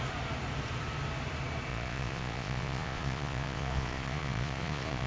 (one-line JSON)
{"title": "No., Fuhou Street, East District, Hsinchu City, Taiwan - Early Evening near the Moat Park", "date": "2019-08-13 18:01:00", "description": "From the three smokestacks sculpture at the moat park, a group of teenagers can just be heard talking as they wait for a bus. Waterfowl are also nearby. A man bangs pots, while cleaning them outside, at the yakiniku barbecue restaurant across the street. Stereo mics (Audiotalaia-Primo ECM 172), recorded via Olympus LS-10.", "latitude": "24.81", "longitude": "120.97", "altitude": "24", "timezone": "Asia/Taipei"}